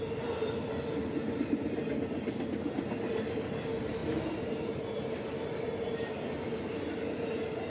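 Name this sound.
freight train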